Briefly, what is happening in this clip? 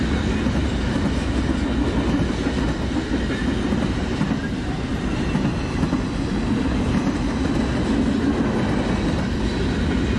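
Freight train flatcars loaded with military vehicles rolling past close by: a steady, loud noise of steel wheels running on the rails.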